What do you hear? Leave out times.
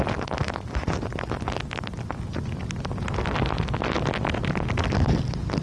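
Handling noise of a phone being held and moved.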